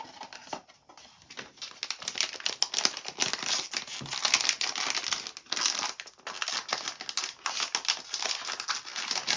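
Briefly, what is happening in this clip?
Plastic blind-box wrapping crinkling and crumpling in the hands as it is opened and a small vinyl figure is unwrapped.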